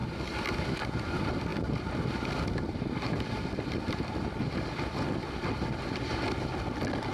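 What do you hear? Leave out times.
Dog sled moving along a snowy trail: a steady rushing of the runners over snow, mixed with wind on the microphone. Short knocks from the sled are scattered through it.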